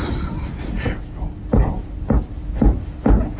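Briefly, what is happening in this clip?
Globe skate sneakers shifting on a bed: scattered soft knocks as the shoes bump and rub against each other, with bedsheet and denim rustling between them.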